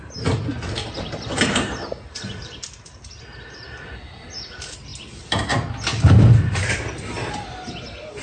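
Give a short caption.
Irregular clunks, taps and rattles of hands, bolts and tools working against the car's metal floor and transmission tunnel.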